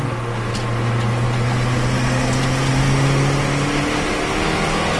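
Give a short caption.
Turbocharged Nissan Micra's engine heard from inside the cabin while lapping a circuit. The engine note climbs slowly under acceleration and drops several times as the driver lifts and changes gear, over steady road and wind noise.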